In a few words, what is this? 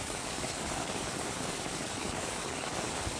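rain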